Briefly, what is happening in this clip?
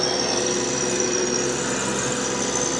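TYM T264 compact tractor's diesel engine running steadily under heavy load, driving a PTO rotary tiller that churns through clay soil, with a steady high whine from the drive.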